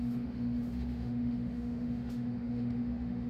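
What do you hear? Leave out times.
Electric fan running: a steady mechanical hum with one constant low tone, with a few faint soft ticks from handling.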